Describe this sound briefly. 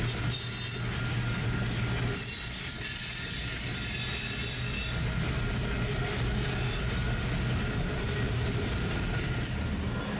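Diesel freight locomotive horn blowing several blasts at a grade crossing over the engines' low drone.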